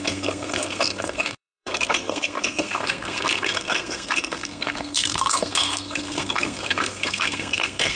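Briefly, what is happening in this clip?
Close-miked biting and chewing of crispy breaded fried chicken dipped in creamy sauce: dense, irregular crunching and crackling with wet mouth sounds.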